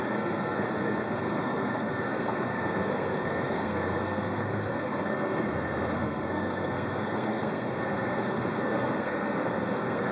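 Semi truck's diesel engine idling, heard from inside the cab as a steady hum under a constant hiss. A deeper rumble swells in the middle as traffic crosses in front.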